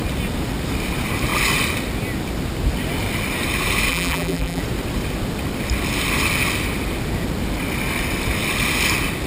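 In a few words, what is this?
waves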